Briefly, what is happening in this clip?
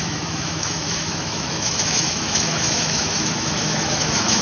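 Steady outdoor background noise with a low hum, like distant road traffic.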